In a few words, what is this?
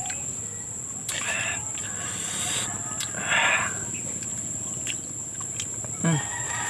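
rooster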